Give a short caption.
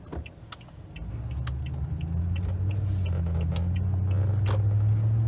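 Turbocharged 2021 Toyota Tundra 5.7-litre V8, heard from inside the cab. It starts quiet.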